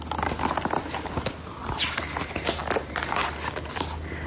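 Pages of a picture book being turned and handled: faint paper rustling and crinkling with a scatter of small taps.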